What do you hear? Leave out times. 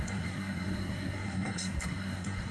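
Cutlery clinking and scraping on plates during a meal, a few sharp clicks spread through, over a steady low electric hum.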